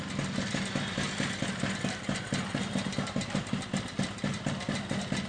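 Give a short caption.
Yamaha RX100's two-stroke single-cylinder engine running just after starting.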